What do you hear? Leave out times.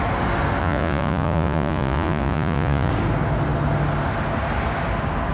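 Street traffic noise with vehicle engines running.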